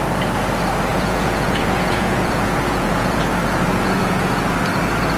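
Steady outdoor background noise: an even, continuous rush with faint, brief high chirps scattered through it.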